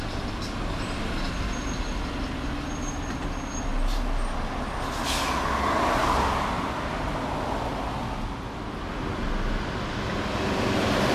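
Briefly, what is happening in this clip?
Heavy diesel logging trucks going by in city traffic: deep engine rumble and tyre noise that swell and fade as each truck and passing car goes by, with a few brief sharp clicks.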